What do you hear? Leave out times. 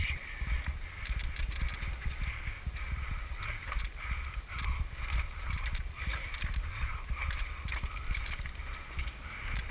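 Downhill mountain bike rattling and clattering over rough, rooty dirt trail at speed: constant irregular knocks and rattles from the bike, with heavy wind rumble on the helmet-mounted microphone.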